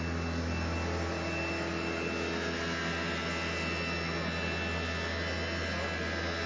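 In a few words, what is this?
wood lathe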